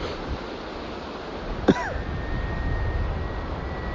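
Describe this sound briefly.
Wind buffeting the microphone over a steady wash of surf.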